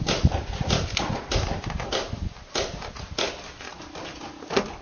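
A knife blade stabbing and sawing through the rubber sidewall of an old car tire, in irregular cutting strokes that grow quieter toward the end.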